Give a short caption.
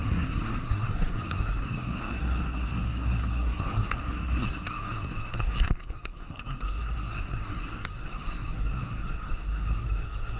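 KTM 500 dirt bike's single-cylinder four-stroke engine running steadily under throttle along a rough trail, with wind noise on the helmet-camera microphone.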